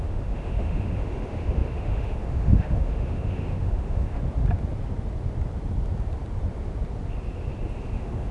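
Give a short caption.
Wind buffeting the microphone in flight under a tandem paraglider: a steady low rumble that swells and eases with the gusts. A faint high tone comes and goes several times.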